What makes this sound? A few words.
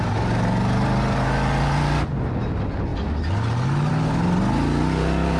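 truck engine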